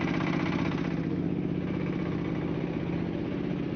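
An engine idling steadily at an even pitch, with a fast regular throb.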